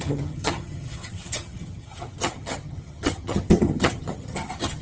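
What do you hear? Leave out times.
Kitchen knife chopping green herbs on a plastic cutting board: a run of sharp taps at an uneven pace.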